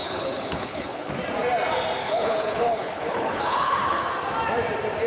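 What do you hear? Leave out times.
Basketball game heard in a large, echoing gym: a ball bouncing on the hardwood, indistinct calls from players and spectators, and a few brief high sneaker squeaks on the court.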